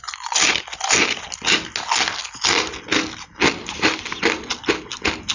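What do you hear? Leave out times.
Crispy snack being chewed close to the microphone.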